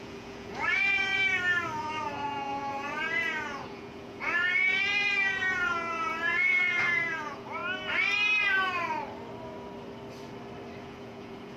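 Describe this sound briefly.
Domestic cats yowling at each other in a territorial standoff.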